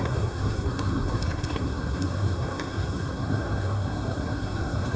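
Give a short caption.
A pot of water boiling with leafy greens and zucchini slices being blanched in it, while a plastic spoon stirs them.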